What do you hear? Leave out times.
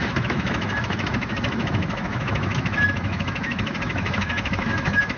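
Miniature ride-on steam train running along its track: a steady rumble and clatter of the engine and wheels.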